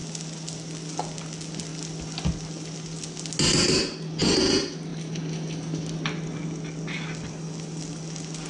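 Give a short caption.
Steady sizzle of French toast frying on a griddle.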